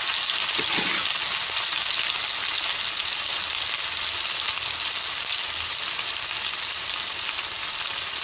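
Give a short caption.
Corned beef fritters frying in hot vegetable oil in a pot.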